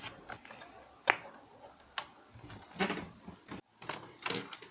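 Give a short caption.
Irregular clicks and knocks of plastic portable radio cases being handled and shifted on a wooden table.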